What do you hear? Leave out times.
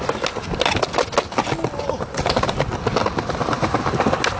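Skateboards rolling on pavement with an irregular run of sharp clacks and knocks as boards hit the ground.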